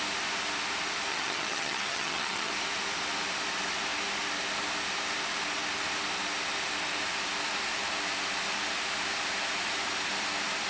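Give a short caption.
Cooling fans of four reference GeForce GTX 480 graphics cards in 4-way SLI running flat out under a FurMark stress load: a loud, steady rush of air, over 76 decibels, with a faint low hum underneath.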